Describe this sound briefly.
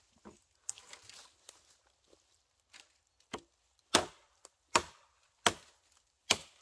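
Hultafors Hultan axe chopping into a dead branch.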